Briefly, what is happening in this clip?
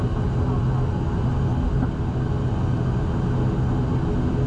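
Wing Air ATR 72 turboprop's engines and propellers running with a steady, loud drone and a few low steady tones.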